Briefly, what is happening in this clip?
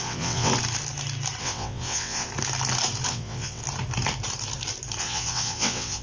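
Thin clear plastic bag crinkling and rustling as hands work it open, with scattered sharp crackles.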